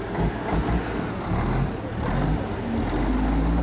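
Tractor engine running close by, its pitch rising as it revs up about two and a half seconds in, then holding a steady, heavier run near the end.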